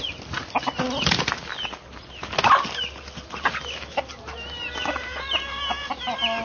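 Chickens scuffling, with wings flapping and a loud sudden cry a little under three seconds in. After that, hens give repeated clucking calls, agitated by a newly introduced rooster in the flock.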